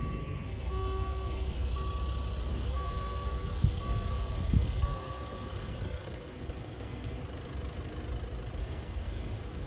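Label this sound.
crossing bell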